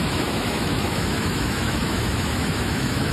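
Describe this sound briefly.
Steady rushing of a swollen, muddy river in flood.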